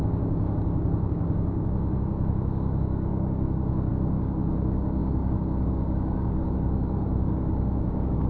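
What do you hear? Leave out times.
Steady low drone of engine and road noise from inside a moving bus, unchanging throughout.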